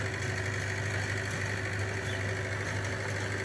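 Tractor engine running steadily at an even speed, a continuous low drone with a fast, even pulse.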